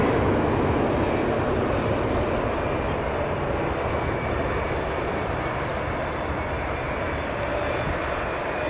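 Boeing 777-300ER's two GE90 turbofan engines at low approach power on final approach: a steady rushing jet noise with a faint whine.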